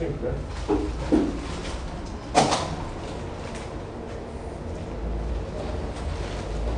Poznan, Lazarz district, main post office - waiting room of a customs office
a few business customers clearing customs and picking up their parcels. clerk stamping documents. very intriguing sounds of scanning/sorting machinery and conversations coming from a room with no access behind a wall.